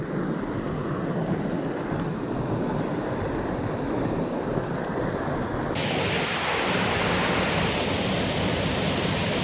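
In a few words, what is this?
stream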